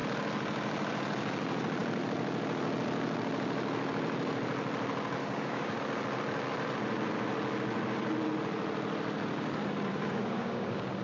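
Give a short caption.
Cummins diesel engine of a 30 kVA silent generator set running at a steady speed.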